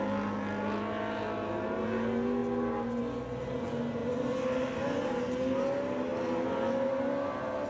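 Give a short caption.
Several dwarf cars, small motorcycle-engined race cars, racing on a dirt oval: many engines overlap, each rising and falling in pitch as the drivers get on and off the throttle through the turns.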